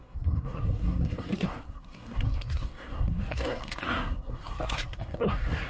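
Thick wet mud squelching and sloshing in irregular bursts as a person crawls and wallows through it.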